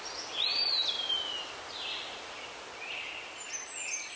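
Steady background hiss with birds chirping: several short chirps and one call that rises and then slides down, about a second in.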